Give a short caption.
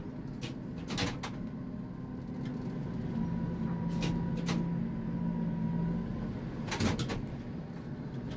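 ZiU-682G trolleybus, old and in poor condition, driving and heard from inside: the electric traction drive hums, its pitch shifting as speed changes, under frequent sharp clunks and rattles from the body.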